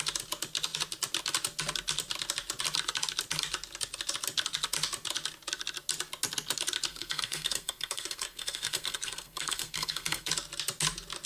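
Fast, continuous typing on a Kinesis Freestyle Edge RGB split mechanical keyboard with MX Brown tactile switches: a dense, uneven run of key clacks.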